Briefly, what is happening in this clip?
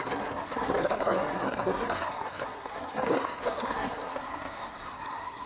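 Kona mountain bike rolling over a bumpy, snow-dusted grass trail.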